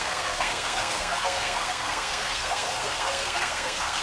Wynyard Quarter, Auckland, New Zealand - Water playground
Kids playing with water pump, auger, metal dams at water playground.
PCM-D50 w on-board mics
October 2016